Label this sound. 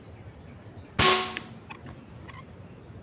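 air rifle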